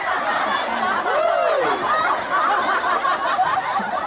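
People laughing and chuckling, with one short voice sound rising and then falling in pitch a little over a second in.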